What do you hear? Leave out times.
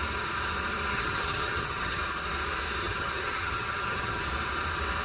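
Night-time insect ambience.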